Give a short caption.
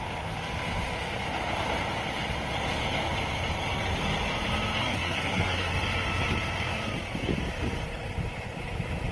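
Kenworth T680 semi tractor's diesel engine running steadily as the tractor, with no trailer, drives away.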